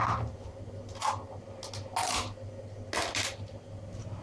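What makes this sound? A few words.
plastic cup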